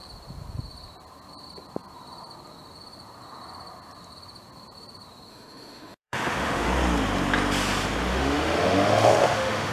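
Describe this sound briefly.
A steady, high, evenly pulsing chirp over a faint hum, with a few low thumps.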